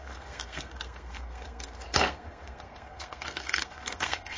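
Thin plastic zip bag of diamond painting tools being handled and opened: irregular crinkling and rustling of the plastic, with one louder crackle about two seconds in.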